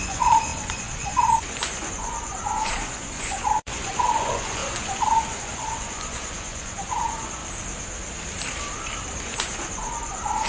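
Forest ambience: a steady high-pitched insect drone, with short bird calls repeating every second or so.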